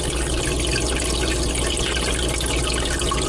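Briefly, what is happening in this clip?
Marine aquarium water circulating: a steady trickle and splash of the filter flow with small drips, over a low steady hum.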